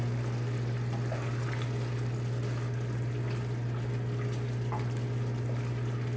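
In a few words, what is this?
microwave oven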